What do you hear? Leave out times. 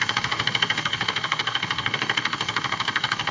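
RETROL SE-02 model horizontal steam engine running steadily with a fast, even beat, driving its small generator.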